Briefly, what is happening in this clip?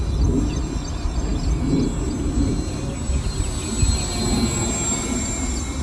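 Wind buffeting the microphone in the open.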